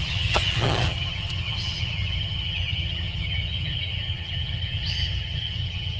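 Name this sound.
wild turkey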